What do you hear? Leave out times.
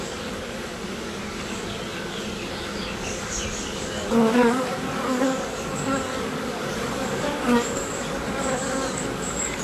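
Honeybees buzzing steadily over an open hive, the sound of a full colony on the comb.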